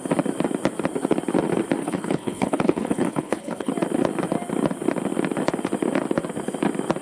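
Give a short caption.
Aerial fireworks bursting overhead: a dense, rapid barrage of sharp cracks and pops with no let-up.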